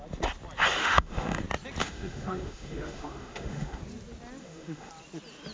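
Indistinct voices of a group of people talking as they walk, with a few short knocks and rustles in the first second or so.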